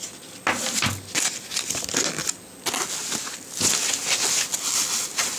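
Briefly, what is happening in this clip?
Plastic packaging and bubble wrap crinkling and rustling in irregular bursts, with a few sharp clicks and knocks, as a part is pulled out of a cardboard box.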